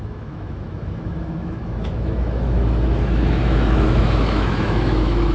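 A bus passing close by: its engine rumble and tyre noise build to a peak about four seconds in, then begin to fade as it pulls away.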